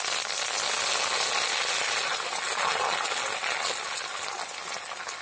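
Hot oil in a metal wok sizzling and crackling loudly as fresh green leaves fry with dried red chillies, stirred with a metal spatula. The sizzle eases a little near the end.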